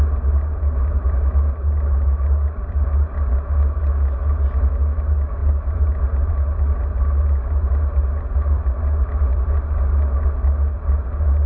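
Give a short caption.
Steady low wind rumble on an action camera's microphone, with tyre and road noise, as a road bike rides along a street.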